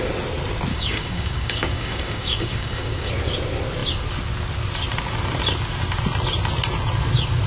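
Quarter horse gelding walking on a dirt arena, its hoofbeats soft and muffled on the loose ground, with a few sharp clicks and a steady low rumble underneath.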